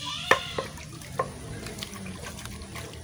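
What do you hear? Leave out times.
Water splashing and trickling in a pot or basin, with a few sharp clicks and knocks along the way.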